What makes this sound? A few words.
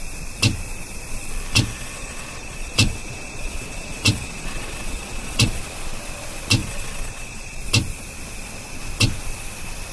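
hazard flasher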